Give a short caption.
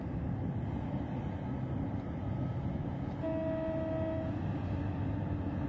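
Heavy mining machinery running steadily as a Liebherr R 996 excavator loads a Hitachi haul truck.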